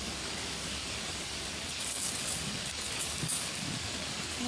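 Steady hiss of heavy rain. From about two seconds in, short crinkles of a plastic carry bag being handled, with one sharp click.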